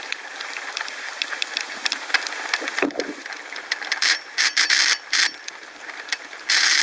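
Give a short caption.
Underwater reef ambience: a steady crackle of many tiny clicks, the sound of snapping shrimp.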